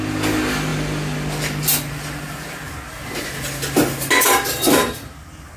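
Cooking utensils clinking against pans and each other, with several sharp knocks in the last two seconds, over a low steady hum.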